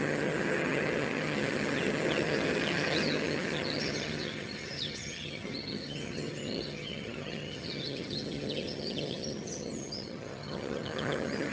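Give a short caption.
Wind and small bay waves washing against a rock riprap shore.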